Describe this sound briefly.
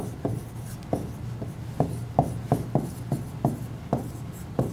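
Pen stylus writing on a tablet.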